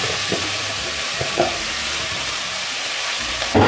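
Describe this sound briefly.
Chopped collard greens sizzling as they sauté in a hot aluminium pot, stirred with a wooden spoon that knocks against the pot a few times.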